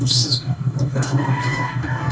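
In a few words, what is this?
chicken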